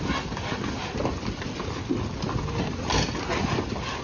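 Hooves of cattle and horses trampling and shuffling on the ground of a corral as the herd is pushed forward, an irregular clatter with one sharp knock about three seconds in.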